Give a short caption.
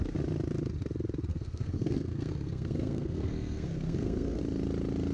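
Dirt bike engine running under way, heard from the rider's own bike.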